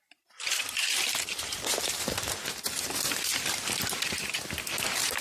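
Dry fallen leaves and forest litter crunching and rustling as they are disturbed, with many small crackles, starting after a brief silence.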